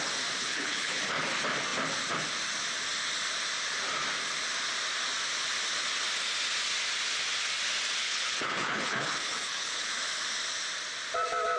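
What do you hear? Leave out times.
4-8-2 steam locomotive hissing steam steadily.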